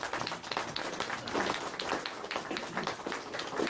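Audience applauding: many hands clapping.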